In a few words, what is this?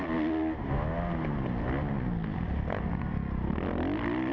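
dirt bike engine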